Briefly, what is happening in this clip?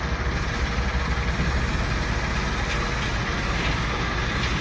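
Diesel engines of wheeled excavators running steadily under load as they dig and load earth, with a tractor engine idling.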